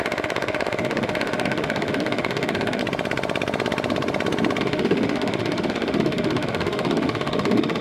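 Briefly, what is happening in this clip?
Single-cylinder diesel engine of a two-wheel walking tractor (power tiller) running steadily under load as its steel cage wheels churn through a flooded, muddy paddy, with water and mud splashing.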